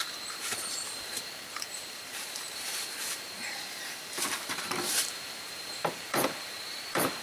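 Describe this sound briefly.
Scattered clicks, knocks and light rattles of camp-kitchen items being handled, as eggs and a plastic egg carton are fetched from the cooler and set down on the table. A faint steady high whine sits behind them.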